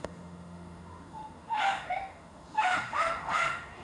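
A dog barking, a single bark about two seconds in and then three more in quick succession, over a faint steady hum. A single click is heard right at the start.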